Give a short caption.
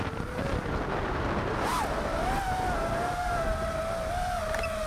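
4-inch FPV quadcopter's brushless motors whining, the pitch sweeping sharply up and down with throttle punches and dives, cutting out briefly a few times.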